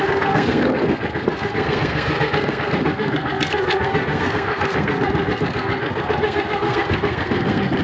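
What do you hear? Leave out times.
Engine of a motorized outrigger fishing boat (bangka) running steadily, underway at sea.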